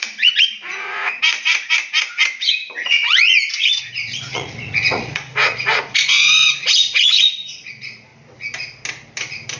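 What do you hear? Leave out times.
Javan myna (jalak kebo) of the pale 'mata kristal' eye type calling loudly in the harsh 'tribal' style.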